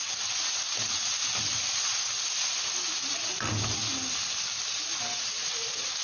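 Chicken, onion and tomato sizzling in oil in a wok as they are sautéed, stirred with a wooden spatula that scrapes the pan now and then, with one louder knock about three and a half seconds in.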